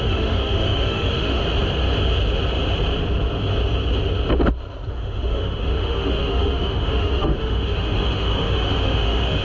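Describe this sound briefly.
Wind rush on the microphone over the running engine of a 2023 KTM 500 EXC-F single-cylinder four-stroke dirt bike at steady road speed.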